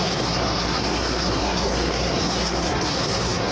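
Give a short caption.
Steady loud hiss and hum of a paint spray booth: the spray gun's air blast over the booth's extraction fan.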